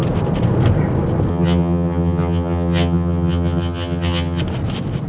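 Steady low road and tyre rumble heard inside a moving Tesla's cabin, with a few faint, scattered ticks.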